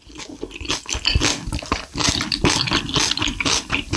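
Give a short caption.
Close-miked eating.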